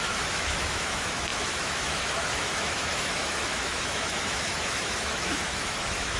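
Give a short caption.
Steady rain with wind from a tropical storm, with the wind buffeting the microphone, a rumble that rises and falls.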